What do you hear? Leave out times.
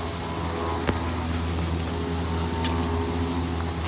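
Outdoor ambience: a steady, high insect chorus over a steady low hum.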